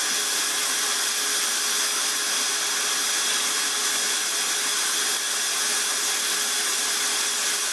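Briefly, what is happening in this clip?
Electric drill running at a steady speed, spinning a cork float body on a rod against a strip of sandpaper as it is sanded into shape: a steady motor whine under the rasp of the abrasive on the cork.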